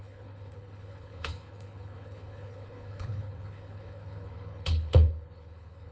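Sharp clicks and knocks at a gas stove where oil is heating in a wok, over a steady low hum. There are four clicks, spread out, and the two loudest, with a dull thud in them, come close together about five seconds in.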